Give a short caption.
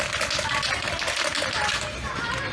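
An F1 aerosol spray-paint can being shaken.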